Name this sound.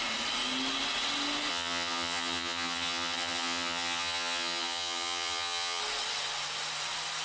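angle grinder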